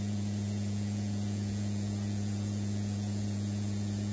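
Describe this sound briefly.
Cabin noise of a WC-130J Hercules in flight: the steady drone of its turboprop engines and propellers, a loud low hum with two strong deep tones under a hiss of airflow.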